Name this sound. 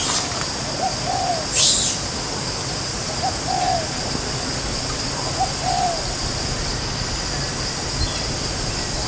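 bird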